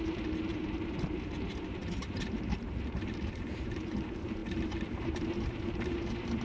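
A steady mechanical drone, like an engine or motor running at constant speed: one unchanging hum over a low rumble, with scattered light ticks.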